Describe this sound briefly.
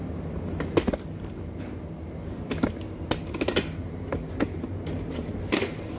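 Irregular sharp clicks and light knocks, about a dozen, over a steady low hum.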